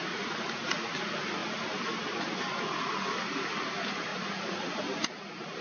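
Steady outdoor background noise with no clear single source, broken by two short clicks, about half a second in and near the end.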